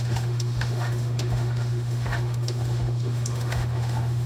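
Chicken leg quarters squelching wetly as a gloved hand works them in a dark jerk marinade in a stainless steel pot, with irregular small clicks and slaps. A steady low hum runs underneath.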